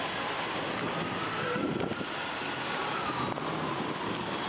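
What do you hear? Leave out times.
Steady street traffic noise, a dense even rush.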